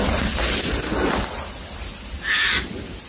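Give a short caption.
Handling noise from a handheld phone being moved about: rustling and a few sharp knocks, over a low rumble like wind on the microphone.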